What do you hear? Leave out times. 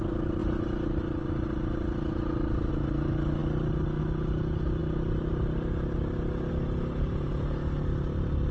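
KTM 350 EXC-F trail bike's single-cylinder four-stroke engine running at steady riding revs, heard from on the bike.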